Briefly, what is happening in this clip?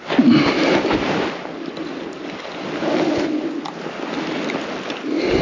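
Handling noise while a just-caught pike is landed and dealt with.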